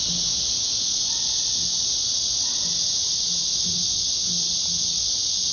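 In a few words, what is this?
cicada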